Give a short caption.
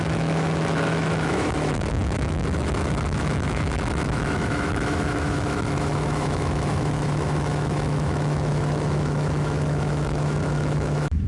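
A small boat's engine running under way, its pitch stepping up and down with the throttle.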